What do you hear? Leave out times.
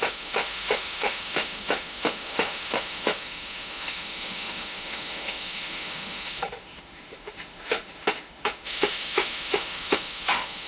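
Compressed-air paint spray gun hissing steadily as it sprays a car bonnet.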